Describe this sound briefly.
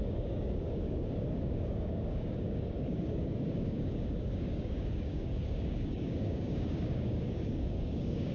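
Steady, loud rush of airflow buffeting a camera microphone during wingsuit flight, a deep unbroken roar with no distinct tone in it.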